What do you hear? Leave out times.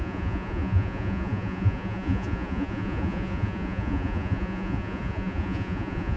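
Steady road and engine noise of a car driving at speed on an expressway, heard from inside the car.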